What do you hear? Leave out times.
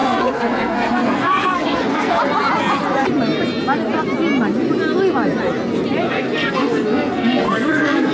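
Many children's voices chattering and calling out at once, an overlapping babble with no single voice standing out.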